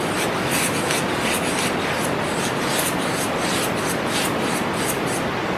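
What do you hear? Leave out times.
Paintbrush swept over watercolor paper in short, quick, irregular strokes, a soft scratchy brushing over a steady hiss.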